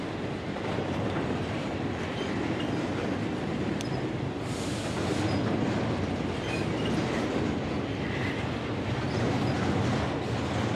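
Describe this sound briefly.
Container freight cars rolling past close by: a steady rumble of steel wheels with clickety-clack over the rail joints and occasional squeal.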